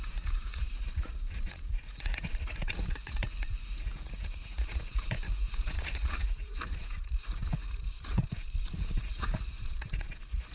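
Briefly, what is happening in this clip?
Mountain bike riding fast down a dirt forest singletrack, heard through a body-mounted action camera: a constant low buffeting of wind on the microphone, tyres rolling over dirt and roots, and frequent rattles and clacks from the bike.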